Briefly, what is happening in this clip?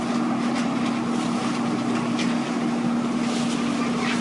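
A steady mechanical hum with one constant low tone, with a few faint clicks and rustles over it.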